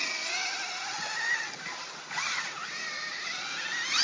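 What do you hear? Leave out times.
Vaterra Glamis RC buggy's brushless electric motor whining at high speed, the pitch rising and falling with the throttle.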